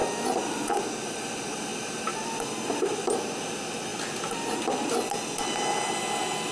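TIG welding arc on a Miller Dynasty 200DX at DC straight polarity, around 125–130 amps, running steadily on a 4130 chrome-moly tube root pass, with several sharp clicks and ticks scattered through it.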